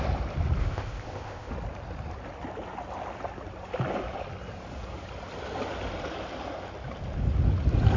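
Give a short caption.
Wind rumbling on the microphone in gusts.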